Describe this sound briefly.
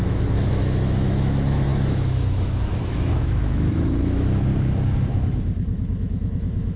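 Quad bike engine running under riding load, its pitch rising and falling with the throttle.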